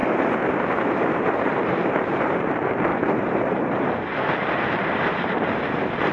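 Strong wind rushing over a bike-mounted camera's microphone while cycling, a dense steady roar that starts abruptly about a third of half a second in.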